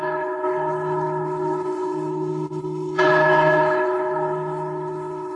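Church carillon bells sounding through an amplifier. One bell tone rings out, a louder strike follows about two and a half seconds in, and each fades slowly.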